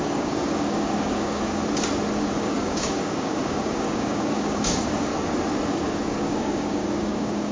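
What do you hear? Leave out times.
Korail electric locomotive No. 8501 powering up with its main circuit breaker closed.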